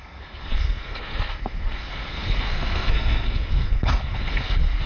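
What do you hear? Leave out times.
Wind buffeting a helmet-mounted camera's microphone while a mountain bike rolls fast down a dirt trail, with tyre noise on the ground and several sharp knocks and rattles as the bike hits bumps.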